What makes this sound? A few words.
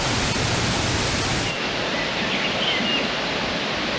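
waterfall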